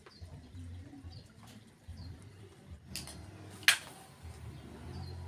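A dove cooing over and over, with small birds chirping. Two sharp clacks of hand tools being set down on a tile floor, the second and louder one about three and a half seconds in.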